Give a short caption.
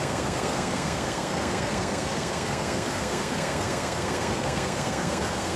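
Rocky forest stream pouring in a small cascade over boulders under a fallen log: a steady rush of white water.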